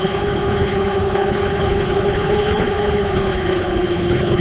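ImmersionRC Vortex 250 Pro racing quadcopter in flight: its four brushless motors and propellers make a steady whine, heard from the camera on board. The pitch dips slightly about three seconds in as the throttle eases.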